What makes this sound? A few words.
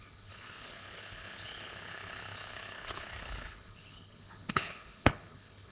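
dart blaster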